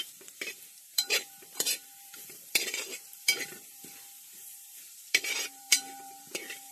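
Slotted metal spoon scraping and stirring sautéing onions and spices in a large aluminium pan, in uneven strokes, over a faint sizzle of the frying masala. The pan rings briefly after several of the strokes.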